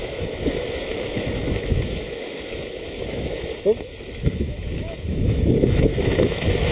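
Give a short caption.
Wind buffeting the camera microphone, with skis hissing and scraping over packed snow on a downhill run.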